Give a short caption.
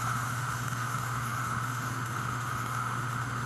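Motor and gear train of a refitted American Flyer steam locomotive chassis running steadily on a roller test stand. The drive has a steady buzz that the builder is unsure comes from a cam or the idler.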